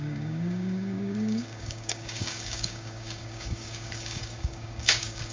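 A drawn-out, rising hum from a woman's voice for the first second and a half, then metal costume jewelry clinking and rattling as pieces are handled and sorted, with a sharper clatter about five seconds in.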